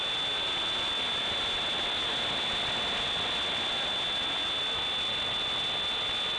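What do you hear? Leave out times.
Motor and propeller of an FPV model aircraft, heard in flight through its onboard camera's microphone: a loud, steady whine over rushing wind noise, with a high steady tone and fainter pitches that waver slowly as the aircraft flies.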